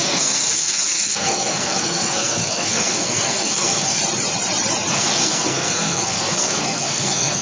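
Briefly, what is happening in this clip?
Gravity-feed spray gun hissing steadily as it sprays paint onto a car bumper.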